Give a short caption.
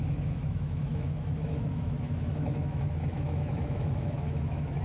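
Classic muscle car engines running at low speed as the cars cruise past one after another: a deep, steady exhaust rumble.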